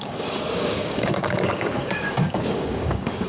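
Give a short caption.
Makeup products and tools being handled, giving sharp clicks and rattles in quick clusters.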